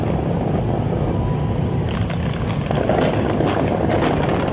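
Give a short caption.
Continuous rumble of a large fireworks display.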